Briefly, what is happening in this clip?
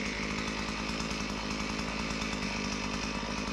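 Earthquake gas post hole auger's two-stroke engine running steadily.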